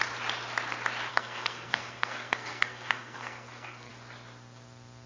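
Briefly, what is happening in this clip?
Audience applauding.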